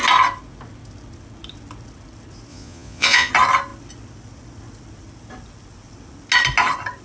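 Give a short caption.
Steel ladle clinking against a metal saucepan as orange lolly mixture is scooped out and poured into popsicle moulds.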